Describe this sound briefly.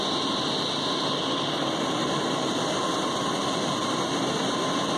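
Teknoway T100 direct warping machine running, its warp beam spinning as it winds yarn: a steady whirring hiss with a faint high whine.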